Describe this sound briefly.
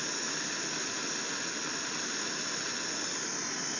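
Propane torch flame hissing steadily as it heats a wire joint to red heat for silver soldering.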